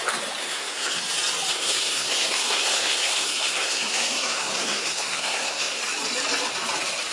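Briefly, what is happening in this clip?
Polar bear splashing into a pool and swimming.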